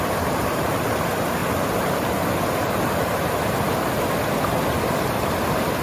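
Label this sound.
stream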